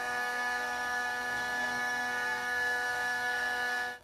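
Electric heat gun running steadily, a whining fan tone over the hiss of blowing air, as it shrinks the heat-shrink sleeve on a crimped wire connector.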